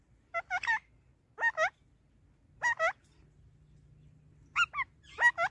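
Pet ring-necked parakeet calling in short clusters of two or three quick pitched notes that bend up and down. There are about five clusters, and the busiest burst comes near the end.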